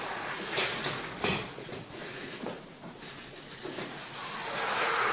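Gymnast working on hanging gymnastics rings: a few sharp clicks and a knock from the rings and straps, the loudest about a second in, then a long, forceful breath out that stops abruptly near the end.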